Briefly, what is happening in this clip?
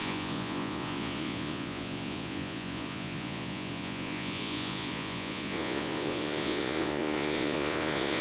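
Steady jet aircraft noise on an airport apron, a continuous rush and whine.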